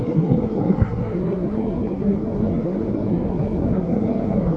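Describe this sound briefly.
Wind blowing across a small action camera's microphone: a steady low rumble with irregular gusts.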